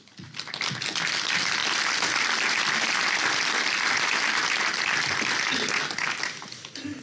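Audience applauding, a dense patter of many hands that builds about half a second in, holds steady, then dies away near the end.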